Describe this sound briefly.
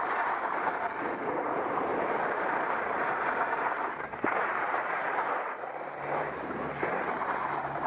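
Edges sliding and scraping over hard-packed groomed snow on a fast downhill run, a continuous rough hiss that surges and dips with each turn and bump.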